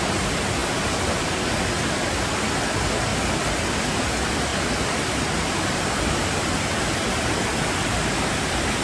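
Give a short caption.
A forest stream and small waterfalls, water flowing over rocks in one steady, even noise.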